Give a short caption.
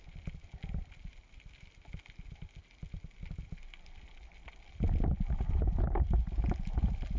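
Underwater sound picked up through a camera housing mounted on a speargun during a spearfishing dive: a faint water hiss with irregular low knocks and crackles.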